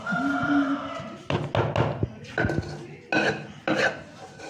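A spoon knocking and clinking against a plastic tub of pickle: about half a dozen sharp, irregular knocks in the middle and later part.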